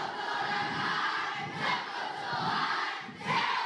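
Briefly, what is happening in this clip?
Haka performed by a children's kapa haka group: many young voices chanting and shouting in unison over rhythmic thumps of stamping and slapping.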